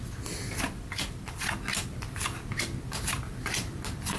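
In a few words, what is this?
trading cards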